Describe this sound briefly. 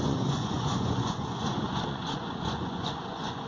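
L&T Komatsu PC200 excavator's diesel engine idling steadily, just after being started.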